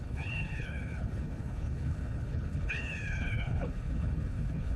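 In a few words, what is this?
cat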